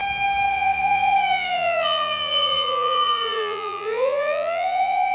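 Fire engine siren wailing: a held high tone slides down in pitch and climbs back up again near the end, with a second higher tone sounding for a while in the middle, over a low rumble of engine and traffic. It cuts off suddenly just before the end.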